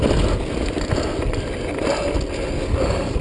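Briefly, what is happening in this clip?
Wind buffeting a helmet-mounted GoPro HD's microphone on a fast downhill mountain-bike run, mixed with tyres on the dirt trail and the rattles and knocks of a Kona Stinky Dee-lux full-suspension bike over rough ground.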